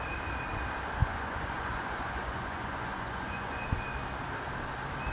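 Outdoor ambience: a steady hiss with a low wind rumble on the microphone, a few faint, thin high calls, and two small clicks.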